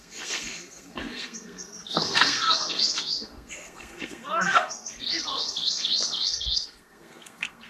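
A bird singing two runs of quick, repeated high chirps, about five notes a second, the second run longer than the first.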